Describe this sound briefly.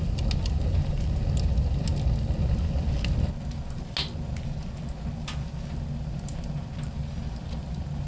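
Small wood stove burning hard with a strong draft: a steady low rumble from the firebox.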